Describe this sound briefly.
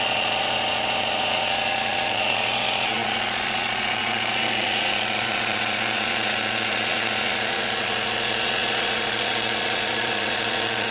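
Parkside PAK 20-Li B2 cordless compressor running steadily while inflating a beach ball through a valve adapter.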